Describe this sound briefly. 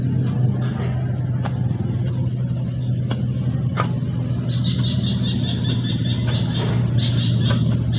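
A steady low engine hum, with scattered sharp knocks and scrapes of a shovel working sandy ground.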